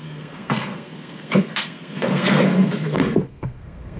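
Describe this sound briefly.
Scattered knocks, clicks and rustling of objects being handled.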